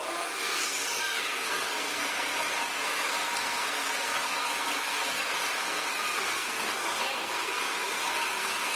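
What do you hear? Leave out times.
Hand-held hair dryer running steadily, a rush of air with a steady motor whine, blowing through a curly-coated dog's fur.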